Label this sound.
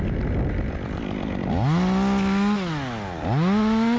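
chainsaw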